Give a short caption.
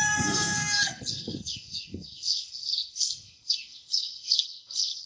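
Caged goldfinch hybrid (mule) singing in bursts of fast, high twittering notes and rapid trills.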